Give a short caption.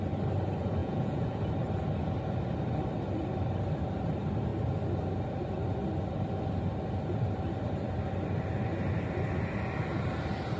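Steady rumble of a moving road vehicle.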